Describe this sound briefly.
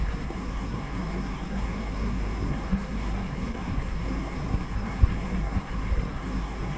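Steady low hum with several fixed tones above it, its loudness flickering rapidly and unevenly.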